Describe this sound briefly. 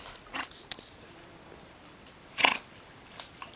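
Giant otters calling: a series of short, sharp snort-like calls.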